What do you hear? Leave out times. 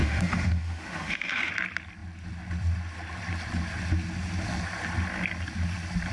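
Water rushing and splashing against the hulls of a Pati Català sailing catamaran moving fast through choppy sea, with heavy wind rumble on the microphone.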